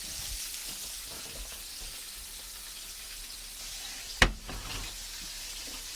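Flour-dredged chicken pieces frying in a pan of hot oil, a steady sizzle. A single sharp knock, the loudest sound, comes about two-thirds of the way through.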